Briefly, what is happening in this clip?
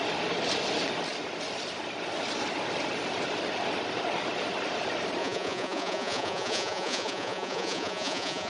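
SMI 32×43 die punching machine running in a workshop: a steady mechanical drone with sharp clicks.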